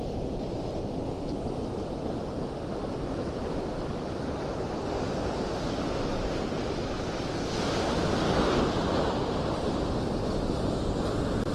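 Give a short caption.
Ocean surf washing in around the feet, a steady rushing wash with wind buffeting the microphone.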